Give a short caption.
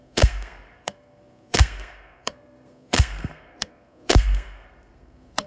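JP15-22 semi-automatic .22 LR AR rifle fired rapidly.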